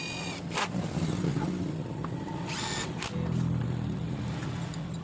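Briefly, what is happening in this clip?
Hard plastic clicks and scrapes as the air duct on a Yamaha Mio Smile's CVT cover is pressed and fitted into place.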